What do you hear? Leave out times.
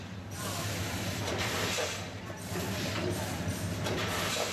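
Packaging line running.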